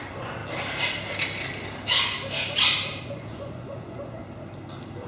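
Monk parakeets giving short, harsh squawks, about five in quick succession in the first three seconds, over a steady low hum.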